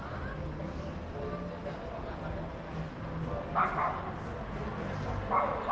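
A dog barking twice, once about four seconds in and again near the end, over steady street noise and distant voices.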